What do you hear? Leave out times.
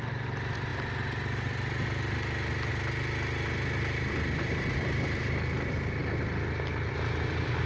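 Small motorcycle engine running steadily while riding, with road and wind noise.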